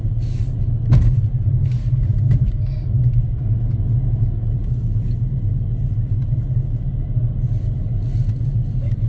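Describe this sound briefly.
Car driving slowly, heard from the moving car: a steady low engine and road rumble.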